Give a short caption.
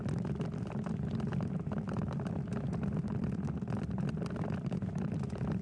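Steady rumble of a bicycle ride picked up by a camera mounted on the bike: road and wind noise, with many small rattles and knocks throughout.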